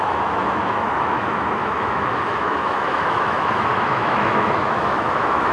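Steady jet noise from an Airbus A330-243's Rolls-Royce Trent 700 engines on final approach to land, swelling slightly about four seconds in.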